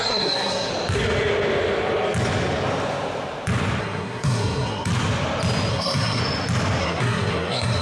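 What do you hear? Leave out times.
Indoor basketball game sounds in a reverberant gym: a basketball bouncing on the wooden court, shoes squeaking briefly now and then, and players' voices calling out on the court.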